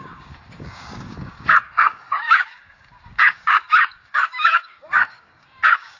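A dog barking in short, sharp barks, about a dozen at irregular intervals, starting a couple of seconds in. A low rumbling noise comes before the barks.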